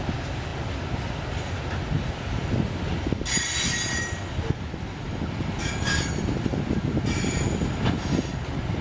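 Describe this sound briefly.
Loaded iron-ore hopper wagons rolling past on the rails with a steady heavy rumble of wheels.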